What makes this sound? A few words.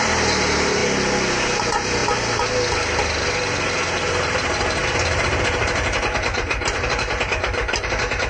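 auto rickshaw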